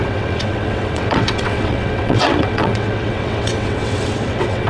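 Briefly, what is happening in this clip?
A handful of short, sharp clicks and clinks as a desoldering gun is handled and set down into its metal holder stand, over a steady low hum.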